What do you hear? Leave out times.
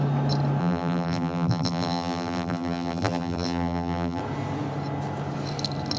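Space station cabin ventilation and equipment hum: an even hiss with two low steady tones, and a few light clicks.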